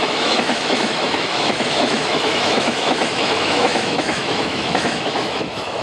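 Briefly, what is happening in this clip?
Freight train of container flatcars rolling past close by: a steady rush of wheel and rail noise with constant clickety-clack over the rail joints.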